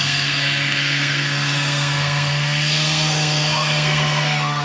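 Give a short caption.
Four-wheeler ATV engine running steadily.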